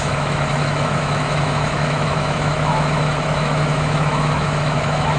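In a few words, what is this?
fire truck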